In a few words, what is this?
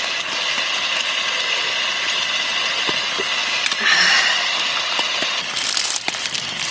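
plastic bag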